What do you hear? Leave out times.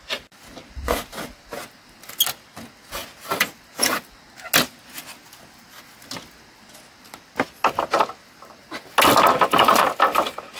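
Irregular knocks and clattering of hard objects.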